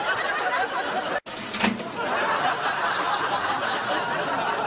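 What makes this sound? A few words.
audience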